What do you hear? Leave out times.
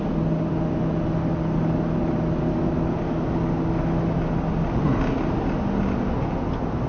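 2005 Ford F-150 pickup's engine and road noise heard from inside the cab while accelerating.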